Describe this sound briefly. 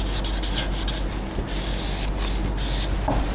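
Marker pen writing on paper, faint scratchy strokes.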